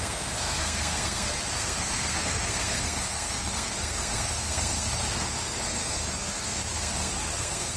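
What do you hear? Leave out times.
Heavy diesel engines of a truck-mounted concrete pump and a concrete mixer truck running steadily, with a low drone under a wide noisy hum.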